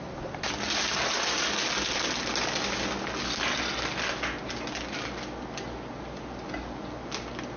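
Plastic bag crinkling and rustling as handfuls of pre-shredded cabbage are pulled out of it. It is loudest about a second in, then thins to scattered crackles.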